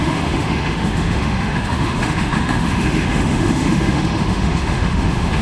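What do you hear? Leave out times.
Diesel freight locomotive and its train running, a loud, steady engine rumble mixed with the rattle of the wagons, with no let-up.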